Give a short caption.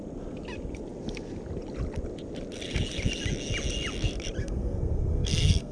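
Shallow seawater washing and wind on the microphone, held just above the surface.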